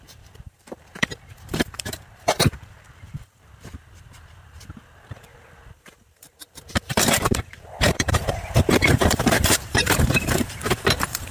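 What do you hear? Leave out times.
Steel plates and hand tools clinking and knocking against a steel sheet as they are handled and positioned.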